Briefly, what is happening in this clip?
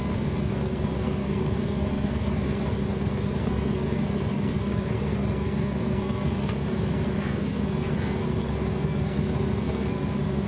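Caterpillar C13 ACERT inline-six diesel engine of a NABI 40-foot transit bus running steadily at an unchanging pitch, heard from the rear seats inside the bus, close to the rear-mounted engine.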